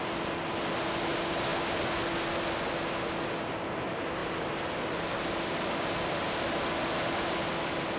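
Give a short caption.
Brushless electric motor and propeller of an RC plane whining at a steady pitch, heard from a camera on board, under heavy wind rush on the microphone.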